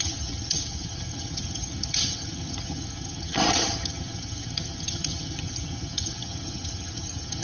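Wood fire crackling in a fireplace: scattered sharp pops and snaps over a low steady rumble, with one louder crack a little past halfway through.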